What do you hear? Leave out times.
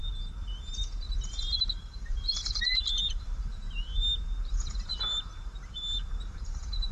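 Bald eagles calling: bouts of thin, high chirping, piping notes given in quick series, the pair reacting to intruders. A steady low wind rumble runs underneath.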